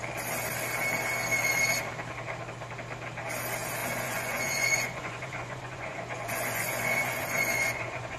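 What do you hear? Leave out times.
Metal lathe turning a scooter clutch bell while a cutting tool grooves the inside of its steel drum.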